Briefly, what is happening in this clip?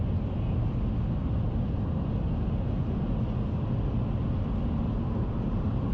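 Alfa Romeo 159 on the move at a steady speed: a constant low rumble of engine and road noise that holds the same pitch and level throughout.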